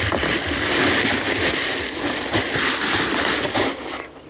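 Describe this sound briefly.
Clear plastic wrapping crinkling and rustling as the helmet inside it is handled in a cardboard box.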